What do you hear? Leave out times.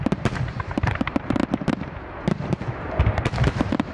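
Aerial fireworks shells bursting.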